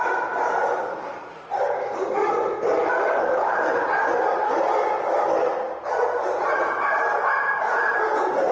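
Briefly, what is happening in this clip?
Many kennelled shelter dogs barking at once, a continuous overlapping din in a hard-walled kennel room.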